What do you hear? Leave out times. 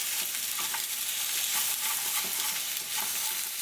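Macaroni sizzling in a frying pan as it is stir-fried with ketchup, a spatula scraping and clicking against the pan as it is stirred.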